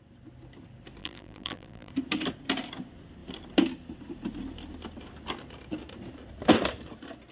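Irregular clicks and knocks of plastic parts being handled on an opened Epson L3210 ink-tank printer, the loudest knock about six and a half seconds in.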